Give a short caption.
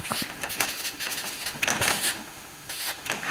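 Felt-tip marker writing on flipchart paper: faint, short scratchy strokes coming in quick irregular runs.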